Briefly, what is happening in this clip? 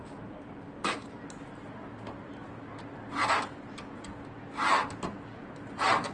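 A hand tool scraped in short rasping strokes across material on a worktable.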